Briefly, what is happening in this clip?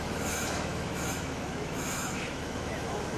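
Subway train running on its track: a steady low rumble of wheels on rail under a noisy hiss.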